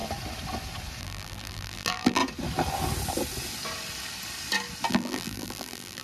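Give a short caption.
Cut drumstick (moringa pod) pieces tumbling into a large metal pot of onions and tomatoes frying in coconut oil, over a steady sizzle. A metal ladle stirring them knocks and clatters against the pot.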